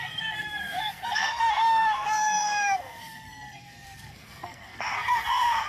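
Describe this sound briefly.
Several gamefowl roosters crowing over one another in waves.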